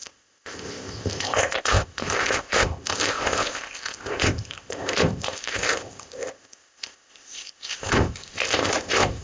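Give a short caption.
Glossy slime mixed with clay and makeup being squeezed and stretched by hand: irregular sticky pops, crackles and squelches in clusters, with a few brief pauses.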